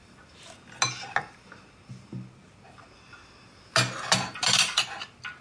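A plate with a knife and fork on it and a small glass bowl clinking as they are picked up and handled. A couple of clinks come about a second in, then a louder quick run of clatters near the end.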